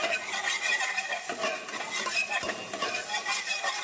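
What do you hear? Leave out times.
Metal ladle stirring and scraping around a metal stockpot in quick repeated strokes while chopped ginger, garlic and green chillies sizzle in hot oil.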